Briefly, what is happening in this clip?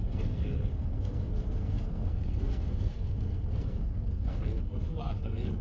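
Steady low rumble of a Mercedes-Benz Sprinter van's engine and tyres, heard from inside the cab while driving.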